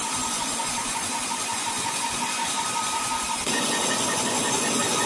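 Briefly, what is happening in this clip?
Sawmill machinery running with a steady high whine and hiss.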